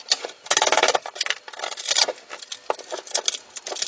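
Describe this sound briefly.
3D-printed PLA support material being pried and broken out of a printed shell with a screwdriver: irregular crackling, snapping and scraping of plastic in quick runs with short pauses.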